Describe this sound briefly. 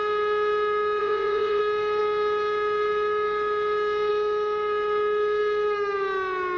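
Chrysler-Bell air raid siren, its Hemi V8-driven rotor sounding one loud steady wail.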